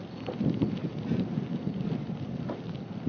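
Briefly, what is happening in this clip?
Wind buffeting the microphone of a moving bicycle rider, over the steady low running of a diesel locomotive alongside, with scattered small clicks and crunches from the tyres on the gravel trail.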